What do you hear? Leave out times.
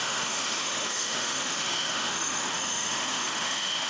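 English Electric Lightning F.6's Rolls-Royce Avon turbojet running on the ground.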